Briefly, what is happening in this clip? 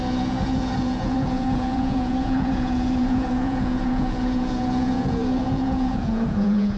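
Toyota Altezza's 3S-GE four-cylinder engine, heard from inside the cabin, held at steady revs through a skid over the hiss of spinning tyres.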